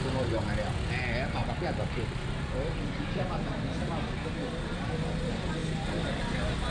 Walking in the traditional market, Traffic sound